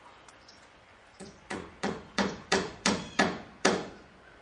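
Hammer blows, about eight in a row at roughly three a second starting a little over a second in, fastening house wrap to the wall of a shed.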